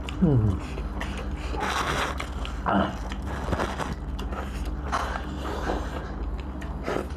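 People eating roast duck with their hands: short bursts of chewing and tearing meat off the bone, over a steady low hum. A brief falling vocal murmur comes about half a second in.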